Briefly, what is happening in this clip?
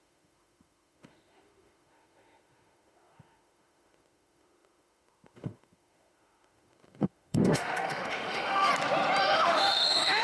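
Basketball game sound in a large gym: the ball bouncing on the hardwood, with spectators' and players' voices overlapping.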